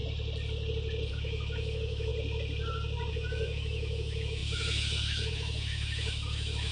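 Kubota DC-35 rice combine harvester with a three-cylinder diesel engine, running steadily while cutting rice: a constant low engine hum with a rushing hiss on top that swells briefly about four and a half seconds in.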